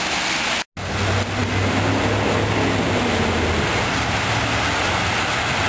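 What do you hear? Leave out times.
Cars driving through deep floodwater, tyres throwing up spray with a steady rushing, splashing hiss.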